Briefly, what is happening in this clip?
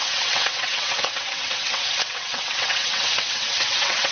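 Raw pork pieces hitting hot oil in a wok.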